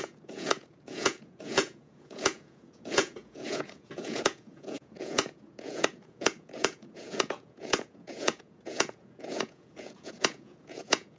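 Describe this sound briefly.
Chef's knife julienning red cabbage and carrot on a wood-composite cutting board: a steady run of sharp knocks, one per stroke as the blade meets the board.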